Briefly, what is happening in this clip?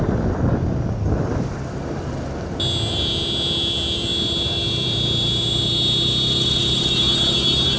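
Motorcycle engine running, with voices shouting over a constant rush of noise.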